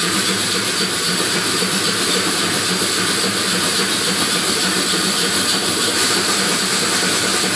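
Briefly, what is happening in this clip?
Stuart No.1 single-cylinder model steam engine running on compressed air, its exhaust giving a steady, even hiss.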